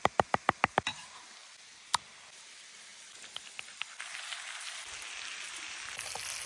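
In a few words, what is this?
frying pan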